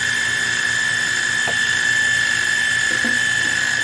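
Milling machine spindle turning a face-milling cutter across a cast compressor connecting rod piece, a steady high whine.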